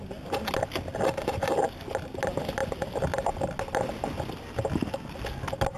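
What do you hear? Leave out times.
Footsteps crunching through dry leaf litter and snapping twigs, with gear rattling, in sharp irregular clicks and crackles.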